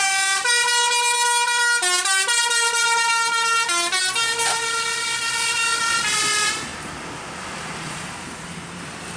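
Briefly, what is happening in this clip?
Bus 'telolet' horn playing a tune in held notes that step from pitch to pitch.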